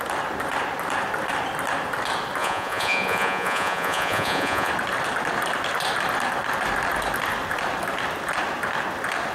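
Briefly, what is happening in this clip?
Table tennis warm-up rally: a table tennis ball clicking back and forth off rubber bats and the tabletop in quick, irregular succession, over steady background hall noise.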